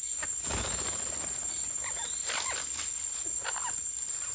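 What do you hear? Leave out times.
Steady, high-pitched insect drone.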